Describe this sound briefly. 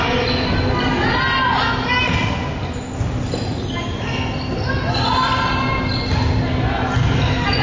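Volleyball being played in an echoing gymnasium: players and spectators shout and cheer while the ball is struck and thuds on the floor again and again. A steady low hum runs underneath.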